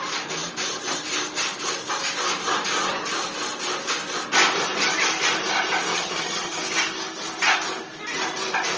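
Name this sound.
hand tool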